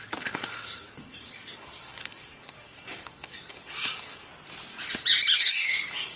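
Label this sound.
parrot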